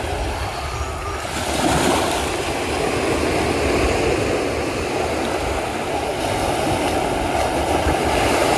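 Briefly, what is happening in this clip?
Gentle surf washing onto a sandy shore.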